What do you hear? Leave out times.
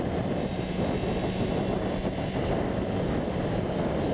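Kawasaki ZXR 400's inline-four engine running at a steady cruise under wind rush on the helmet microphone.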